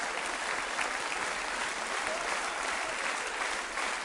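Large audience applauding steadily, with laughter mixed in.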